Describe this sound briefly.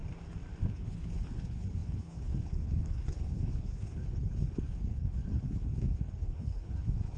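Wind buffeting the action camera's microphone while a Canyon Grail gravel bike rolls along a leaf-strewn dirt track.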